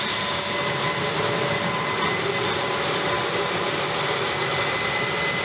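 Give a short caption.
The A-10 Thunderbolt II's twin TF34 turbofan engines run with a high whine over a jet roar.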